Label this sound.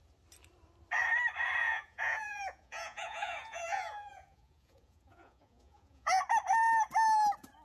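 rooster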